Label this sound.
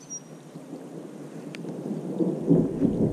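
thunder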